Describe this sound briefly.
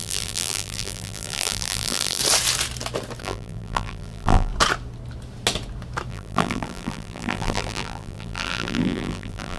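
Packaging being handled.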